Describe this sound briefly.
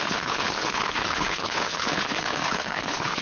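Steady rain falling, an even hiss of drops that keeps up without a break.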